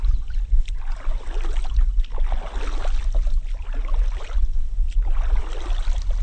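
Wind buffeting the microphone in a steady low rumble, with water lapping and splashing against the kayak's hull in uneven swells every second or so.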